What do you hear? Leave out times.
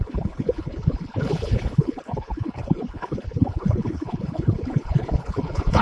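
BMW F800GS parallel-twin engine idling at a standstill, a dense uneven low chugging.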